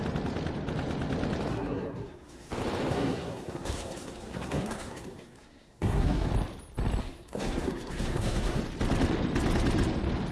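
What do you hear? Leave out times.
Heavy gunfire exchange: rapid, dense volleys of rifle and handgun shots.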